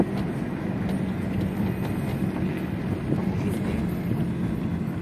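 Steady running noise of a car driving, heard from inside the cabin, with some wind buffeting the microphone.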